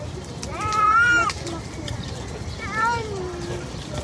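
Two short, high-pitched vocal calls: one rising and falling about a second in, the louder of the two, then a falling one around three seconds.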